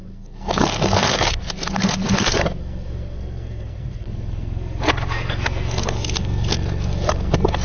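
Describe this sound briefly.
A car's tyre rolling slowly over small objects on concrete, crushing them with crackling, crunching bursts several times, over the low steady sound of the car's engine running.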